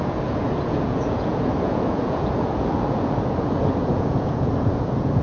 Johannisplatz 18 - Leipzig, Germany - the burial site of Sebastian Bach in the COVID-19 Pandemic
Recorded (with a Tascam DR-100 mkIII) inside the circle that marks the burial site of Sebastian Bach.
I made very small edits mainly to erase wind.
This is usually one of the busiest streets in Leipzig and it's now running on minimal levels but still... Because of the COVID-19 pandemic i was expecting it to be really quiet...
Listen to it, understand your center, stay calm.
Sachsen, Deutschland, 27 March 2020